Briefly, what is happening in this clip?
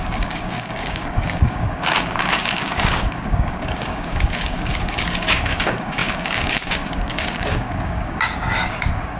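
Irregular clinks and knocks of metal dishes and utensils, a few ringing briefly, with crunching in between.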